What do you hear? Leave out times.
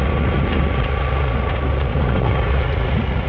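A boat's engine hums steadily under wind and sea noise, with water splashing as a fish is hauled up against the hull on a handline.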